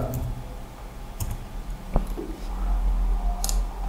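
A single sharp computer mouse click about halfway through, with a few faint ticks of keys or mouse around it, over a low steady room hum.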